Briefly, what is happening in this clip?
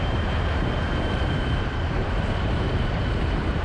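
Heavy container trucks passing close by in road traffic.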